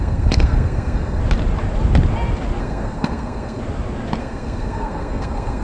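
Tennis balls struck by rackets and bouncing during a rally: five sharp pops roughly a second apart, the loudest about half a second in, over a low wind rumble on the microphone.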